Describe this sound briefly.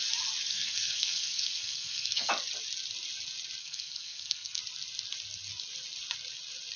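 Chopped garlic and onion sizzling in butter in a pot, the sizzle slowly dying down.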